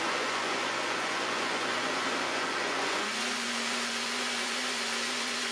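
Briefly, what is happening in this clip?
NutriBullet Blender Combo's 1200-watt motor base running steadily, blending frozen berries and milk in the cup.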